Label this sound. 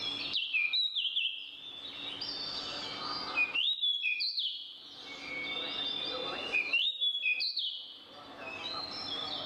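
songbird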